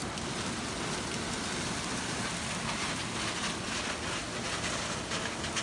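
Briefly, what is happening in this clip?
Gleaner combine harvesting corn at close range: the engine and machinery run steadily with a low hum, under a dense crackling rattle of dry stalks being pulled into the corn head.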